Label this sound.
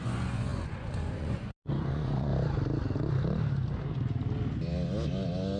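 motorcycle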